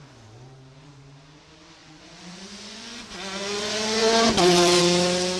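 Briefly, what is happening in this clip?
Rally cars at full race pace on a tarmac stage.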